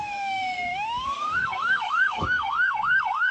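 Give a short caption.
Fire truck sirens on a code 3 response.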